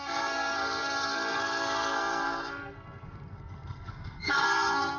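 EMD MP15DC diesel switcher's multi-chime air horn sounding a long blast of about three seconds, then a short blast about four seconds in, the long-short part of a grade-crossing signal. The diesel engine's rumble runs underneath and grows louder around the short blast.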